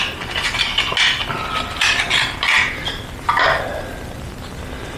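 A new spark plug being taken out of its small cardboard box by hand: about five light clicks and clinks in the first four seconds, a couple with a short metallic ring.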